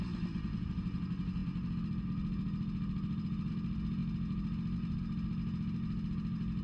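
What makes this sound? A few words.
moped engine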